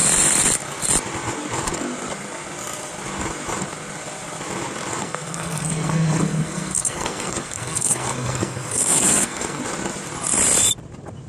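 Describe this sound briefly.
Drill press boring a row of holes into a teak beam: a steady machine whine broken by about nine short, loud bursts of cutting noise as the bit plunges into the wood.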